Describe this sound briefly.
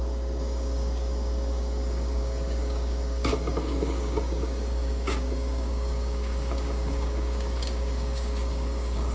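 Steady low electrical mains hum.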